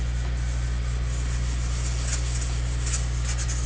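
Tissue wiping dry-erase marker off a whiteboard: a faint, steady scrubbing, with a steady low electrical hum underneath.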